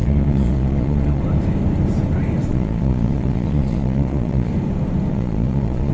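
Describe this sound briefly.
Inside a MAZ-103T trolleybus under way: a steady low hum and road rumble.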